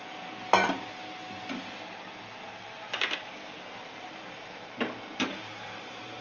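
Stainless steel bowls being handled and set down: one sharp clank about half a second in, then several lighter clinks and knocks, over a steady background hiss.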